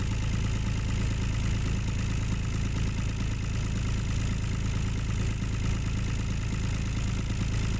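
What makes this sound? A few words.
tractor engine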